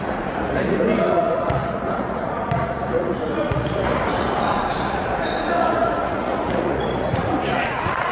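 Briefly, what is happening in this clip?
A basketball bouncing on a hardwood gym floor, a few sharp bounces here and there, under steady talk from players and spectators in the hall.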